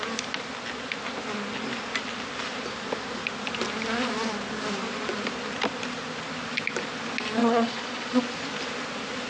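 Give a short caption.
Honey bees humming steadily around an opened hive, with the buzz of individual bees rising and falling as they fly close. Scattered sharp clicks and knocks come as the hive's wooden frames are worked loose by hand.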